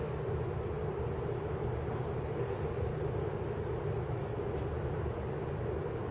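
Steady outdoor background rumble with a low hum and no change in level; the nesting pigeon makes no audible sound. A faint short high tick comes about four and a half seconds in.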